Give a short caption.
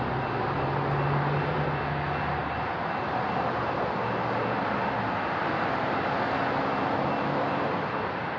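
Road traffic on a multilane boulevard: a steady rush of tyres and engines from passing cars and pickups.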